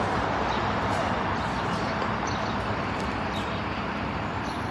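Steady outdoor urban background noise: an even low rumble of distant traffic and surroundings, with no distinct event standing out.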